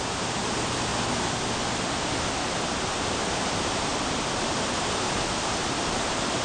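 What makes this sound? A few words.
waterfall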